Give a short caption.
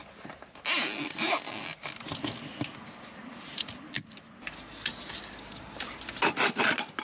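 Hands fitting diesel-heater parts: scraping and rubbing against wood panelling and flexible plastic ducting, with many scattered clicks and knocks.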